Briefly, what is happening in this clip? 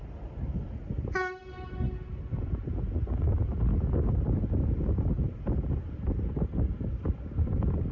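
Heavy wind buffeting the microphone over a V/Line VLocity diesel railcar slowly approaching along the platform.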